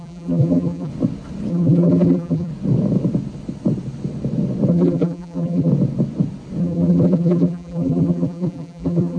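Pleural friction rub heard through a stethoscope recording: a dry, crackly grating like bending old leather, coming in evenly repeating, symmetrical bursts about once a second with the breaths in and out. It is the sign of inflamed pleura, where sticky surfaces between the lung and the chest wall rub and pull apart with each breath.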